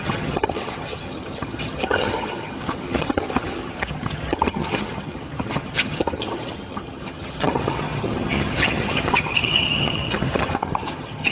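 Tennis rally on a hard court: sharp racket-on-ball strikes and ball bounces every second or so, with players' footsteps on the court between them.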